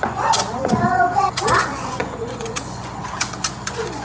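A knife cutting and trimming the rind off a pumpkin wedge, making a string of short clicks and scrapes. Faint voices are heard in the background during the first two seconds.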